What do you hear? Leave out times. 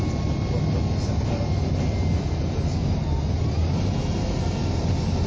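Inside a MAN 18.220LF single-deck bus on the move: the diesel engine runs steadily under a constant low drone, while a drivetrain whine falls as the bus slows and rises again as it pulls away.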